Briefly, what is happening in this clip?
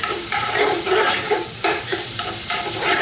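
Ginger-garlic paste frying and sizzling in hot ghee in a pot, stirred with a metal spoon that scrapes and knocks against the pot.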